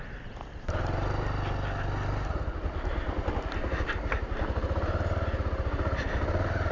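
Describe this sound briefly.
Motorcycle engine running while riding on a rough gravel road, picked up from the handlebars with wind rushing over the microphone.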